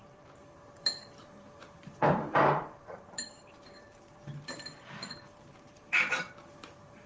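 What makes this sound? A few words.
cutlery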